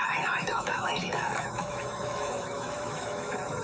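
Hushed voices whispering, loudest in the first second, then a steady background hiss.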